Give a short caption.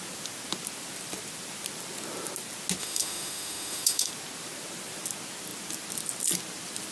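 Small screwdriver picking and scraping the rubbery silicone gel potting off a miniature LED lamp's circuit boards: faint, irregular clicks and short scrapes.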